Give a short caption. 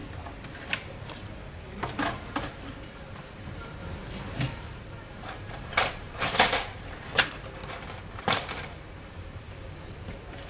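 A handful of scattered clicks and clinks of small tools and parts being handled on a workbench.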